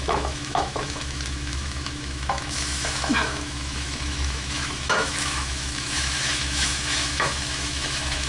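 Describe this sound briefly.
Kimchi fried rice sizzling in a frying pan as it is stirred and pressed with a wooden spatula. Sharp knocks of the spatula against the pan come at irregular moments.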